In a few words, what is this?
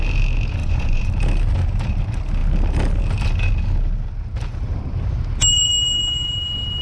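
bicycle bell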